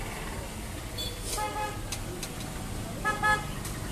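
Vehicle horns tooting in street traffic: a short toot about one and a half seconds in and a doubled toot near the end, over a steady low rumble.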